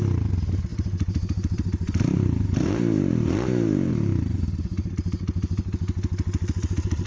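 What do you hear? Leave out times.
Pit bike's 140cc YX single-cylinder four-stroke engine idling steadily.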